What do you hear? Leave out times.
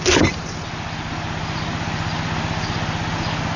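Large kitchen knife chopping a red cabbage on a wooden cutting board.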